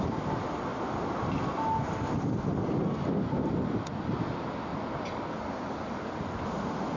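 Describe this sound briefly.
Road traffic at a busy intersection, vehicles passing.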